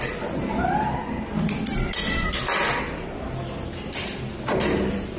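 Hands handling fabric on a tabletop: soft rustling with a few sharp little clicks and taps, the two loudest a little after one and a half seconds in.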